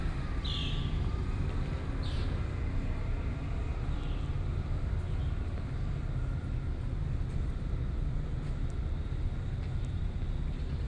鹽埕區新化里, Kaoshiung City - Morning pier
Birds singing, Morning pier, Sound distant fishing, People walking in the morning
14 May, 06:24